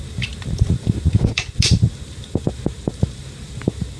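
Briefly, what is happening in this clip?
A string of irregular sharp clicks and light knocks from hands handling plastic tubing and fitting the heater water-line connectors onto the ECMO oxygenator's water ports.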